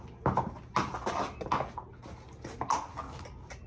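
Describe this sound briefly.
Irregular knocks and scuffs of horses' hooves shifting and stepping on a concrete stable floor as a horse turns around.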